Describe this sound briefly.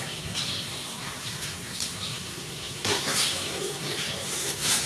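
Outdoor background with faint, scattered bird chirps and a few soft clicks and rustles.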